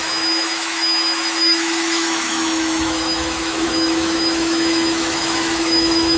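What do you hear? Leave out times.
Upholstery-cleaning machines running steadily on a fabric sofa: the motor of a vacuum extraction unit and a handheld rotary scrubbing machine.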